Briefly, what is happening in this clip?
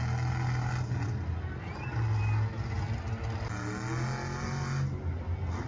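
El Toro Loco monster truck's supercharged V8 engine running loud, revving up and easing off again and again as the truck drives and turns on the dirt.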